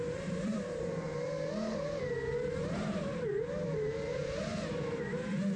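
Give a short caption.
Whine of a 5-inch FPV quadcopter's four motors and propellers (iFlight Nazgul Evoque F5), heard close up from the camera on the drone, its pitch swooping up and down as the pilot works the throttle through turns. Wind rushes across the microphone underneath.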